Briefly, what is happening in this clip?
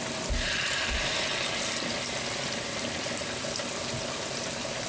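Banana-batter fritters deep-frying in hot oil in a small iron kadai: a soft, steady sizzle with fine crackles.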